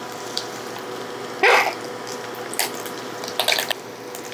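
Heinz ketchup being squeezed from a plastic squeeze bottle into a metal measuring cup: one loud, rising splutter about a third of the way in, then a few short spurts near the end.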